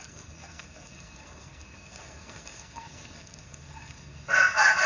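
A chicken gives a loud, sudden call near the end, a strongly pitched cry like the start of a rooster's crow.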